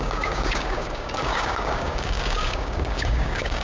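Badminton rally: rackets striking the shuttlecock in a quick exchange, sharp cracks every half second to a second, with shoes squeaking on the court floor.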